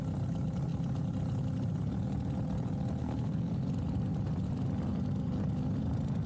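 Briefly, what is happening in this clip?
The DA100 100cc twin-cylinder two-stroke petrol engine of a giant-scale RC Sopwith Pup running steadily at low speed, heard close up from the model's cockpit, its pitch wavering only slightly.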